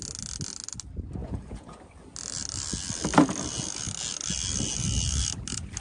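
Fishing reel being cranked fast, a steady whirring ratchet of its gears, as a hooked walleye is wound in to the boat; the reeling stops briefly about a second in and again near the end. A single sharp knock about three seconds in.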